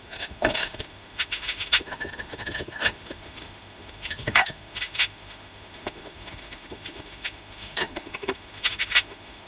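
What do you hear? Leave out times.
Hand hacksaw cutting a steel bar clamped in a bench vise: bursts of sawing.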